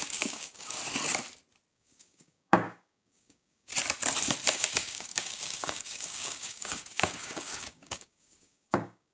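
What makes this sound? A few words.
plastic packaging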